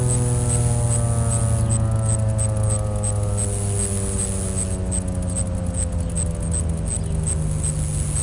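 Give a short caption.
Federal Signal 2001-SRNB electromechanical siren winding down after its alert cycle.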